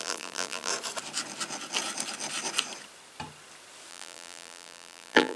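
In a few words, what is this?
masking tape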